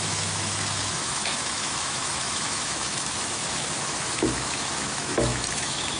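Sliced onions gently sizzling in butter in a frying pan, a steady fine crackle. Eggs are slid in from a wooden bowl, with a faint click and then two soft thumps about four and five seconds in.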